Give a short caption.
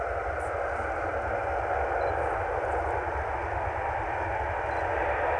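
Antonov An-124's four Progress D-18T turbofan engines at takeoff thrust as the freighter lifts off and climbs out, growing louder as it nears.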